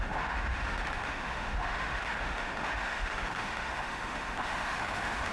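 Firework fountain burning, a steady hiss of spraying sparks with scattered small crackles.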